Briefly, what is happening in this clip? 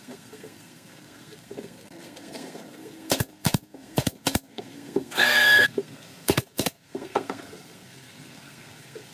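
Pneumatic brad nailer firing into pine frame joints: about ten sharp shots, mostly in quick pairs, with a short noisy burst among the early ones.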